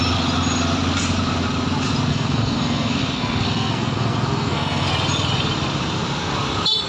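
A small engine running steadily with a low hum, with a couple of sharp clatters near the end.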